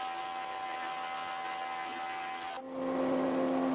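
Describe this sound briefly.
Thickness planer running.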